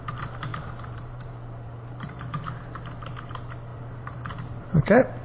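Computer keyboard being typed on, a quick run of keystroke clicks for about four seconds, then a short spoken "Okay" near the end.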